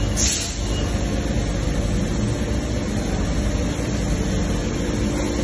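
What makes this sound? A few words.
press brake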